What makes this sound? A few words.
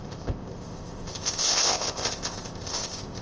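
foil wrapper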